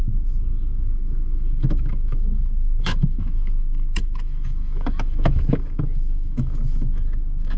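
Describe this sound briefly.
A car driving, heard from inside the cabin: a steady low road and engine rumble, with scattered clicks and knocks from the interior.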